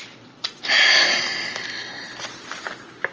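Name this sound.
paper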